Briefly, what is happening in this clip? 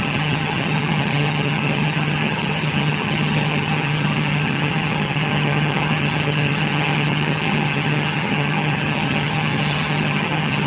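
Vacuum ironing table's suction blower running with a steady, loud drone.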